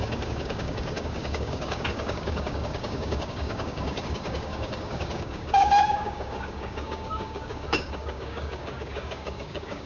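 Narrow-gauge steam train heard from on board: a steady running rumble with wheels clicking over the rail joints. The locomotive's steam whistle sounds once about halfway through, a bright blast that trails off, and a sharp clank follows a couple of seconds later.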